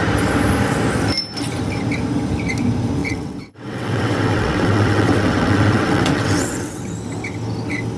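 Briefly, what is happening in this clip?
Metal lathe running while a cutting tool turns the ball of a steering tie rod ball pin held in the chuck.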